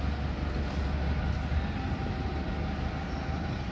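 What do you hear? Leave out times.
Forklift engine running steadily: a constant low hum with faint steady tones above it.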